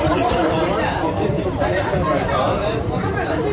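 Several people's voices chatting, no single clear speaker, over a steady low rumble.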